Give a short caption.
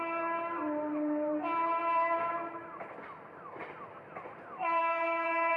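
WAP7 electric locomotive's horn sounding three long blasts as the train approaches.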